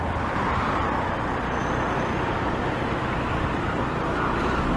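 Steady road traffic, cars driving past on the street, with a low engine hum under the tyre noise.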